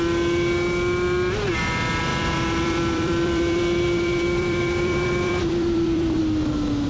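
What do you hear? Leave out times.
Two-stroke Yamaha YZR500 replica race bike's engine running hard at high revs, heard from on board. The pitch holds steady for long stretches and jumps abruptly a few times as gears change.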